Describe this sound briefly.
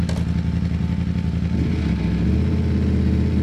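Ducati Streetfighter V4S's V4 engine running at low revs.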